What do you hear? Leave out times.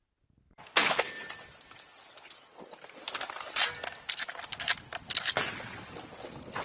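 Shotgun shots.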